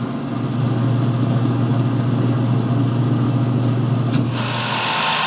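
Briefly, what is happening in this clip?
Shop power tool machining a Delrin plastic part. A motor runs steadily with two short dips.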